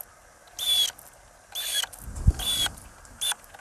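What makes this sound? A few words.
cordless drill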